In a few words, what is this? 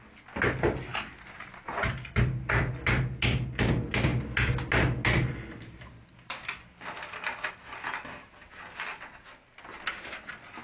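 knocking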